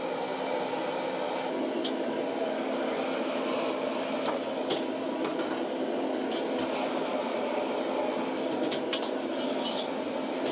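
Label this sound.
egg beating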